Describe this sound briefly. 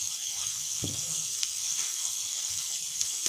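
Khurmi dough discs deep-frying in hot oil: a steady high sizzle with a few scattered crackles and pops.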